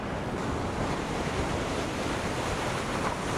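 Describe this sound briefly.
Waves breaking and washing up on a rocky shore, a steady rushing wash, with wind buffeting the microphone.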